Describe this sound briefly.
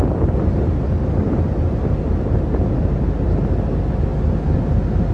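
Steady low drone of the ro-ro ferry MV Armorique's engines and machinery while berthing, with wind buffeting the microphone.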